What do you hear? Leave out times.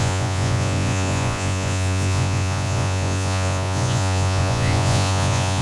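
Propeller airplane engine drone, steady and strong as the plane flies in toward the microphone.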